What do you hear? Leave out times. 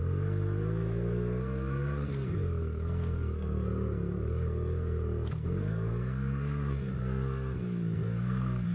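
Honda CRF50 pit bike's small single-cylinder four-stroke engine revving up and down over and over as the throttle is opened and closed through the turns, heard from on the bike.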